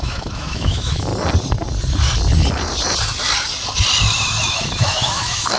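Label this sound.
wind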